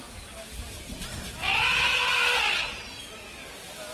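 Market ambience with a low murmur of voices, and a single loud animal call near the middle, lasting a little over a second, rising and then falling in pitch.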